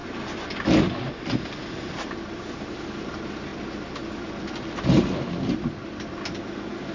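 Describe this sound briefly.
Fiat Ducato diesel engine idling steadily, heard from inside the motorhome's cab as it creeps forward at low speed.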